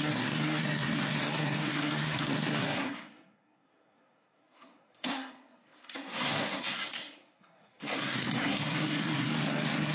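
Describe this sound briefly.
Husqvarna HU800AWD walk-behind mower's small four-stroke engine being pull-started after three years of storage on old ethanol-free gas: about nine recoil-starter pulls, each with a short burst of cranking.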